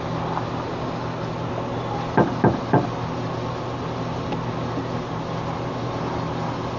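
Three quick knocks on a front door, about a third of a second apart, a little under two and a half seconds in, over a steady low hum.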